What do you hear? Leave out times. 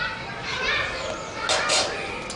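Young children's voices murmuring and chattering in the background.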